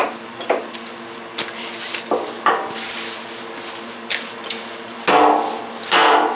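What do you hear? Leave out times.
A hammer striking a burnt, punctured Headway 38120 lithium iron phosphate cell clamped in a vise: a few lighter blows first.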